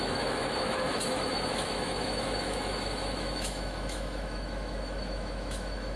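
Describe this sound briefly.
Diesel locomotive moving at a crawl on a spur line.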